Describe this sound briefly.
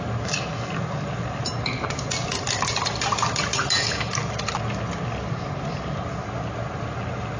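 Eggs being beaten with chopsticks in a glass bowl.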